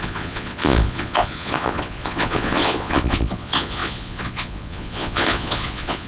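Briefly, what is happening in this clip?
Plastic housings of small bagged cylinder vacuum cleaners being handled while switched off: scattered clicks and knocks as a bag compartment lid is opened and a dust bag is pulled out.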